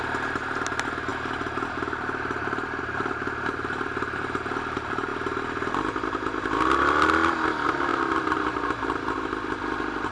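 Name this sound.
outboard motor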